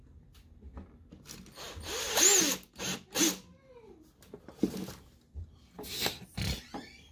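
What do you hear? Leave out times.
Cordless drill/driver run in several short bursts, its small motor speeding up and slowing down.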